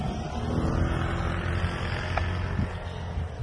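A motor vehicle's engine running over a steady low rumble, its pitch rising slightly about half a second in.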